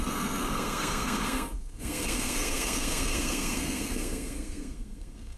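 A person breathing audibly through the nose: one breath of about two seconds, a brief pause, then a longer breath of about three seconds.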